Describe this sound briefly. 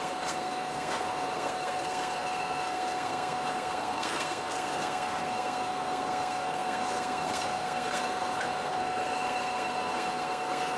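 Steady cab noise of an EMD SD40-2 diesel-electric locomotive working under load, its 16-cylinder two-stroke engine running with a steady high whine over it and a few faint clicks.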